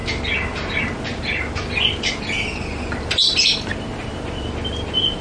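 Small birds chirping in the background: a run of short high chirps, then two louder sharp notes about three seconds in, and a thin high whistle held for over a second near the end.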